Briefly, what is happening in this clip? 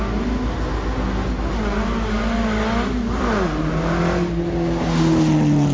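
A car engine accelerating hard past the listener.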